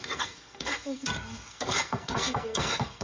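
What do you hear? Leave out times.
Metal fork stirring and scraping eggs and bacon in a cast iron skillet, clicking repeatedly against the pan, over the sizzle of frying.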